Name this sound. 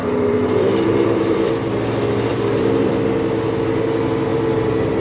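tractor engine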